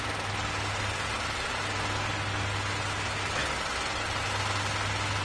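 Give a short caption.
Steady low hum with an even hiss underneath, unchanging throughout: background noise of the room picked up by a phone microphone.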